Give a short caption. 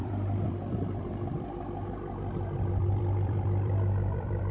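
Supercharged V8 of a Dodge Hellcat running at a steady low rumble.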